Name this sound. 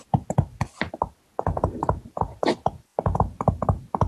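stylus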